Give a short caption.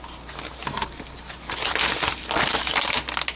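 Beaten egg sizzling in a rectangular omelette pan as it is rolled up with chopsticks and a spatula. Next come scattered clinks and scrapes of a spoon stirring chopped onion and mayonnaise in a glass cup.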